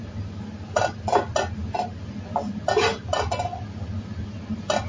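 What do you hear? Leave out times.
A spatula knocking and scraping against a nonstick frying pan as a pat of butter is pushed around to melt it.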